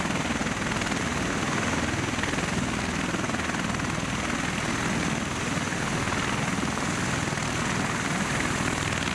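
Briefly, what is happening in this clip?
MV-22B Osprey tiltrotor's proprotors and turboshaft engines running loud and steady as it taxis.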